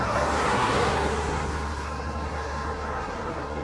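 Pickup truck passing close by and driving away down the road, its engine and tyre noise easing off gradually.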